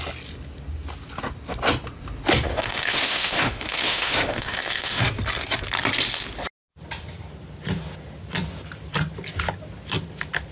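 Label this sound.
slime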